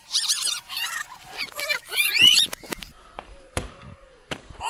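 Children calling out, with a rubber ball knocking against empty plastic soft-drink bottles twice, about four seconds in.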